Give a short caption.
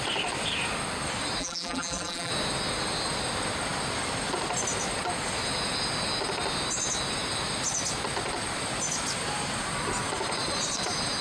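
Tropical forest ambience.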